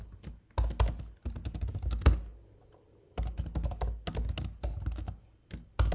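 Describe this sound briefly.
Typing on a computer keyboard: bursts of keystrokes separated by short pauses.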